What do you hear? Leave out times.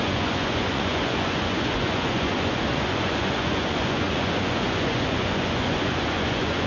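Small waterfall pouring over a low rock ledge into a river pool: a steady, unbroken rush of falling water.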